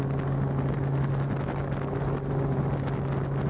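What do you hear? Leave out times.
Robinson R44 helicopter in flight, heard from inside the cabin: a loud, steady drone of engine and rotors that does not change.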